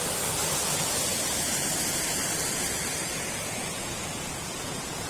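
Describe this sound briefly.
Water rushing over the stone weirs below an old dam, at high flow with the reservoir full after heavy rain and snow.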